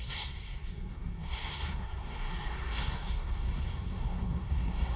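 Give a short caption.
KCS freight train's tank cars and covered hoppers rolling past at close range: a steady rumble, with the steel wheels squealing high-pitched on the rails, the squeal swelling and fading as the cars go by.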